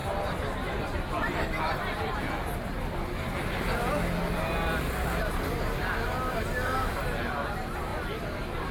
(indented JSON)
{
  "title": "萬大路, Taipei City - Roadside restaurant",
  "date": "2012-10-31 19:54:00",
  "latitude": "25.03",
  "longitude": "121.50",
  "altitude": "10",
  "timezone": "Asia/Taipei"
}